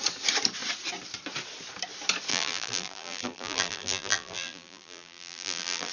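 Cardboard box being opened by hand, its top flap pulled up and worked loose: irregular rustling, scraping and light knocks of the cardboard, easing off briefly near the end.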